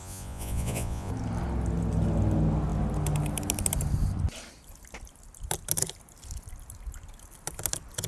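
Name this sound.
running water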